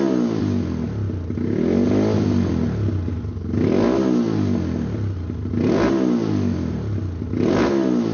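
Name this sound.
motorcycle engine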